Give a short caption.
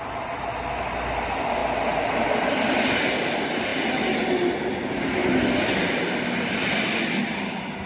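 Polregio regional passenger train passing close by at speed.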